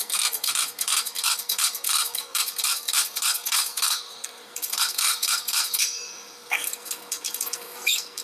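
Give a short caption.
Hydraulic bottle jack on a shop press being pumped by hand, pressing a bearing onto a gearbox input shaft.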